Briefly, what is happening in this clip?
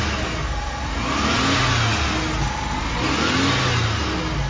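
Mazda RX-7 FD's 13B twin-turbo twin-rotor rotary engine being revved in short blips, its pitch rising and falling with each one. Two slower blips come first.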